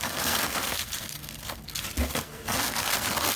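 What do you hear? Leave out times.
Plastic snack wrappers crinkling and rustling as hands rummage through a cardboard box full of packaged candies.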